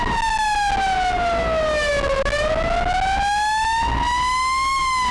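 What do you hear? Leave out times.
Ambulance siren on a slow wail, loud and heard from inside the vehicle.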